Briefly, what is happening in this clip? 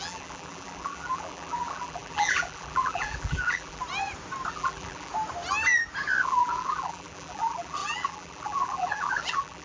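Australian magpies singing.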